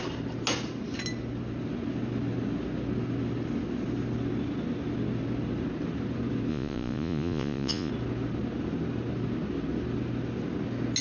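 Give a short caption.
China plates and metal serving tongs clinking.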